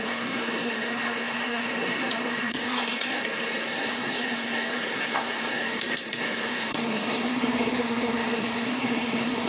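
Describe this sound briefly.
Spindle moulder (wood shaper) cutting a wooden board.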